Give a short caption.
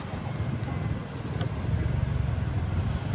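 Motorbike riding at low speed, heard from on the bike.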